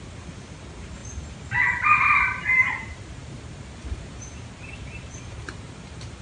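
Red junglefowl rooster crowing once, a short crow of a little over a second about one and a half seconds in.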